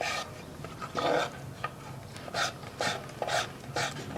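Kitchen knife slicing zucchini into thin sticks on a wooden cutting board: faint, uneven cuts, about two a second.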